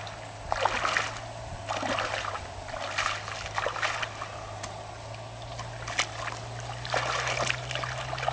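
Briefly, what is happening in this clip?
Shallow water sloshing and splashing around bare legs wading through a muddy pond, in uneven surges of a step or a stir at a time.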